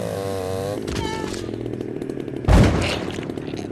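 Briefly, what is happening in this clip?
Chainsaw running and revving, its pitch wavering up and down.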